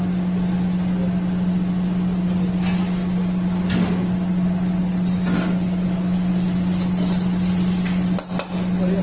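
Spices and masala frying in oil in a large wok, stirred with a metal ladle: a sizzle with a few scattered knocks and scrapes of the ladle against the pan, over a steady low hum.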